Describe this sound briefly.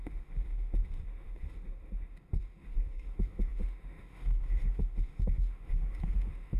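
Wind buffeting a bike-mounted camera's microphone as a downhill mountain bike runs fast over rough, rocky dirt trail, with frequent knocks and rattles from the bike.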